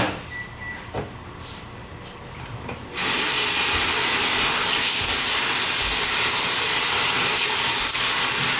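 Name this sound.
water tap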